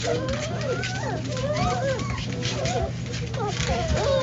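A litter of young puppies whining and yelping together, many short high cries overlapping and bending up and down in pitch.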